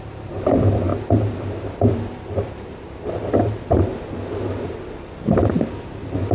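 Footsteps at walking pace with knocks from the air rifle being carried, heard close up through the scope-mounted recorder, about one or two a second starting about half a second in, over a steady low hum.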